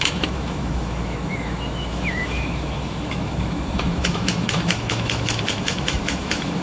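Airsoft gun firing: a pair of sharp shots at the start, then, after a pause, a steady string of about fifteen shots at roughly six a second, stopping a little before the end. A few faint bird chirps come in between.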